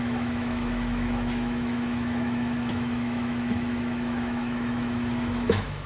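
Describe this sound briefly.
Tyre-changing machine's electric turntable motor running with a steady hum as a scooter tyre is worked onto its rim.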